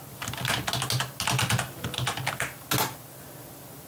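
Typing on a computer keyboard: a quick run of separate keystrokes for about two and a half seconds, ending with one harder stroke about three seconds in.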